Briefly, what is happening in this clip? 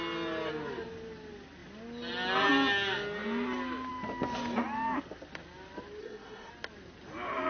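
Cattle mooing: several long moos in a row, some overlapping one another.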